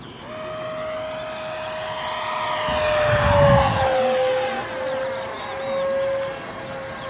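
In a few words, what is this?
model jet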